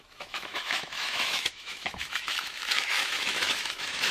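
Tissue paper being unwrapped by hand: a dense rustle full of small crackles that builds about a second in and is loudest near the end.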